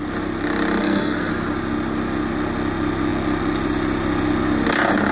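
Homemade tin-can thermoacoustic heat engine with a glass-bead core running on an induction hob, making a steady, engine-like buzzing drone. A short clatter comes about four and a half seconds in.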